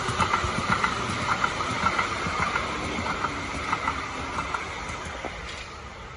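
Calgary CTrain Siemens-Duewag U2 light rail cars rolling past close by, the wheels clattering over the track with many quick clicks. The sound is loudest at the start and fades steadily as the train moves away.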